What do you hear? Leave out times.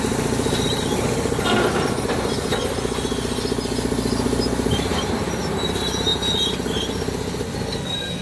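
Fiat-Hitachi FD30C crawler bulldozer working under load as it shoves a huge boulder with its blade: its 480-hp diesel running hard under a high metallic squeal from the steel tracks.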